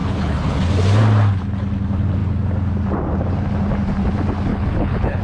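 A vehicle fording a shallow creek: water hissing and splashing off the front tyre over a steady engine hum. The splashing stops suddenly about a second in, leaving the engine, wind on the microphone and tyres rolling on gravel.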